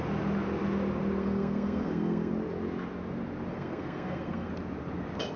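Engine of a motor vehicle running on the street, a steady hum that fades out about two and a half seconds in, over constant street noise. A short clink near the end.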